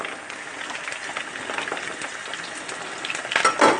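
Pieces of dorado frying in olive oil in a pan, a steady sizzle dotted with small crackles. A sharp clatter sounds about three and a half seconds in.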